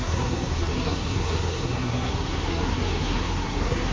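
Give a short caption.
The 1960 International Harvester Cub Lo Boy's four-cylinder flathead engine runs steadily as the tractor is driven, heard close from the driver's seat.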